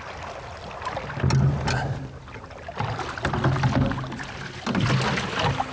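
Several sharp knocks and clunks of gear being handled on a boat, the loudest about one and a half seconds in, with water noise beneath.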